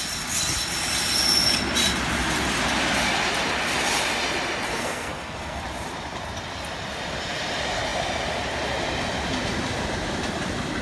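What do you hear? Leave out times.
A locomotive-hauled test train passing close by, with a Class 37 diesel at each end.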